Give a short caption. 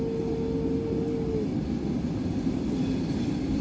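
Stockholm metro train running in a tunnel, heard from inside the car: a steady rumble of wheels and running gear.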